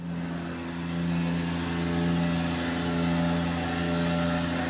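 Tormach 1100MX CNC mill machining aluminum with an end mill under flood coolant: a steady spindle and cutting tone over the hiss of coolant spray.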